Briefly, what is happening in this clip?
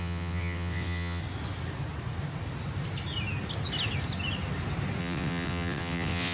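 Birds chirping in short bursts over a low steady rumble.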